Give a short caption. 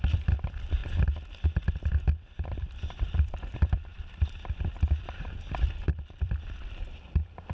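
Mountain bike descending a rough dirt forest trail: wind buffeting the camera microphone with a heavy rumble, under tyre noise on dirt and many quick knocks and rattles from the bike over roots and stones.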